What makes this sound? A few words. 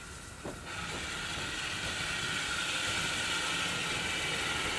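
steam train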